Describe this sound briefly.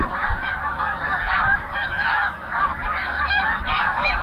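A large flock of snow geese calling, many high, yelping honks overlapping into a continuous chatter.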